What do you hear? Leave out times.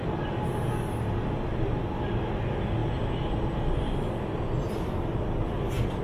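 Interior sound of a CSR Zhuzhou 'AMY' LRT car pulling into a station.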